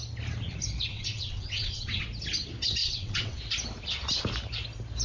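Birds chirping faintly, with many short high calls repeated throughout.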